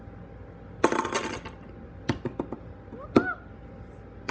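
Fidget spinner knocking and skittering on a wooden tabletop as a hand flicks it: a short scraping rattle about a second in, then a few sharp clicks and taps, the loudest near the end.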